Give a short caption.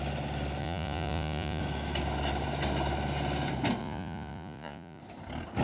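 Diesel engine of a Rusi (Belarus) 510 tractor running steadily with its tipping trailer raised, dumping a load of sugarcane bagasse.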